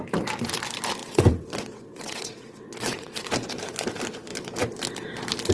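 Clear plastic packaging crinkling irregularly as it is handled, in scattered small crackles, with a sharper crackle about one and a half seconds in.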